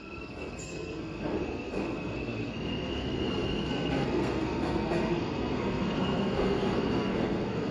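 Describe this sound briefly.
R160A subway train pulling out of an underground station, its motors' whine rising in pitch as it accelerates over a loud rumble of wheels on rail.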